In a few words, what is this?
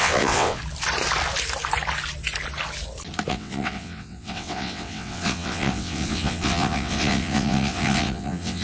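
footsteps in water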